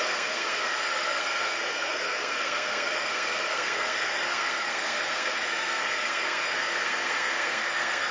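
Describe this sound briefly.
Craft heat gun blowing steadily, a constant fan rush, melting embossing powder on a small butterfly cutout.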